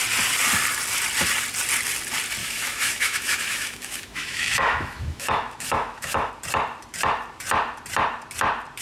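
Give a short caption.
Gloved hand squishing chicken thighs in marinade, a wet rubbing sound.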